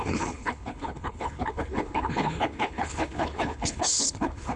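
Chickens clucking in quick, short notes. About four seconds in comes a brief sharp hiss, a "tsst" that the owner makes to stop a puppy from chasing a chicken.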